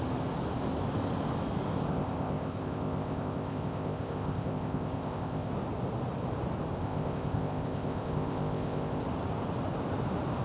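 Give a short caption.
Steady wind buffeting and road noise on the microphone of a camera mounted on a moving motorcycle at road speed.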